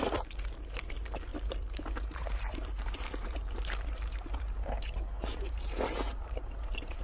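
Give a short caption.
Close-up eating sounds of braised fatty pork belly: wet chewing, biting and lip smacks, with plastic-gloved hands squishing and pulling at the sauce-soaked meat.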